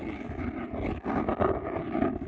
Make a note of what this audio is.
Sound effects > Other
I used the Jez Riley French 'Ecoutic' contact microphone with probe. I inserted the probe into the core of an apple and used my fingernails to make the sound.
Contact, friction, Mic, movement, scrathing